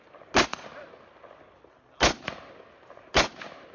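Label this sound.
rifle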